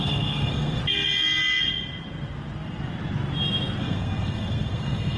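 A vehicle horn honks once, a single steady note lasting just under a second, about half a second in. Under it runs a steady low street rumble.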